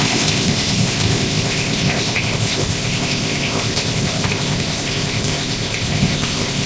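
Salmon fillets sizzling in a hot nonstick skillet as an oil-based herb marinade is poured over them from a bottle: a steady hiss with a few faint crackles.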